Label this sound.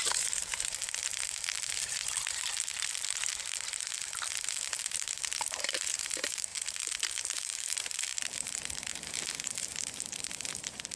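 crunching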